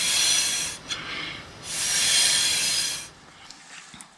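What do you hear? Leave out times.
A person blowing hard through a drinking straw to push wet coffee paint across paper.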